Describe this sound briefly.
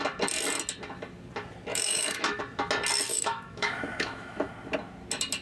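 Hand ratchet wrench with an extension and 13 mm socket clicking in repeated strokes with short pauses, as it backs out a bolt holding the exhaust in place.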